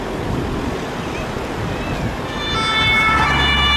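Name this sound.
siren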